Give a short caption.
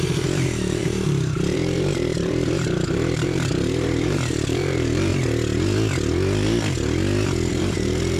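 Enduro motorcycle engine running under load on a trail, its pitch wavering up and down with the throttle.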